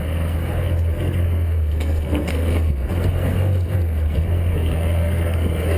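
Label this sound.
car engine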